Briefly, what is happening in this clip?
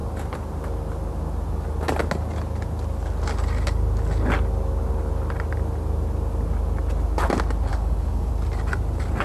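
Skateboard clacking on asphalt during freestyle tricks.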